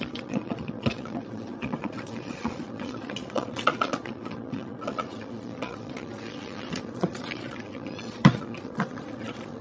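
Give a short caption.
Rubber-gloved hands wiping and handling things around a stainless-steel kitchen sink: many small taps, clicks and rubs.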